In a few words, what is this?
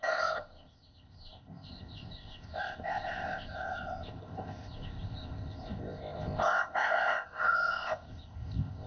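rooster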